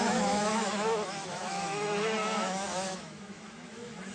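Two 65cc two-stroke motocross bikes revving hard, their engine pitch rising and falling quickly with the throttle. The sound drops away about three seconds in as they pass.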